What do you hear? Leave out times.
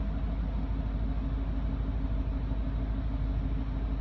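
Range Rover Sport 3.6 TDV8 twin-turbo diesel V8 idling steadily.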